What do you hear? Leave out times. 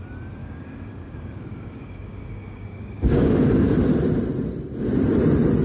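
Hot air balloon's propane burner firing in blasts overhead.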